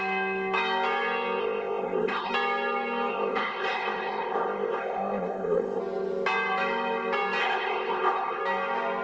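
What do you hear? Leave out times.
Swinging church bells from a five-bell diatonic set in E-flat, pealing together in a dense stream of overlapping strokes.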